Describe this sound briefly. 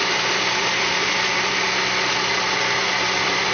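Countertop blender switched on: its motor starts abruptly and runs steadily at full speed, blending a fruit smoothie with ice.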